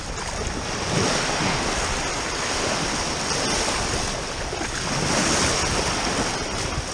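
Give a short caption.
Small surf washing and breaking around a kayak in the shallows, rising and easing in swells, with wind buffeting the microphone.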